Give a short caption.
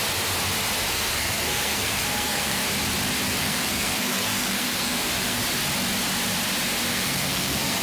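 Rain falling, the recording pushed to full volume until it clips into a loud, steady static-like noise.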